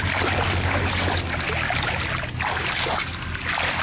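Shallow muddy water splashing and sloshing irregularly as a fish is grabbed by hand in it, over a steady low motor-like hum.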